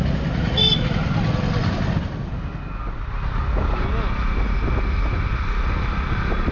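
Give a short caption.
Motorcycle on the move: wind buffeting a helmet-mounted microphone as a loud, steady low rumble, with the bike's engine running underneath.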